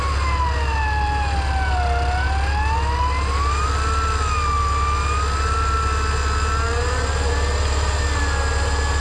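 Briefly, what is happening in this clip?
Electric winch motor whining under load as it slowly pulls a vehicle, its pitch sagging and rising as the pull eases and tightens, over a steady low hum. It is a light traction-assist pull of about 2,000 pounds.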